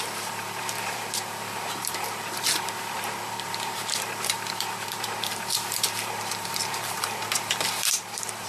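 Light, scattered clicks and taps of fingers handling a thin screen video cable and the plastic screen lid of a Toshiba Satellite L505D laptop as the cable is routed, with a sharper double click near the end. A faint steady hum runs underneath.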